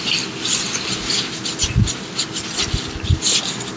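Paper napkin crinkling and rustling softly as it is crumpled in the hands, with two soft low thumps about two and three seconds in.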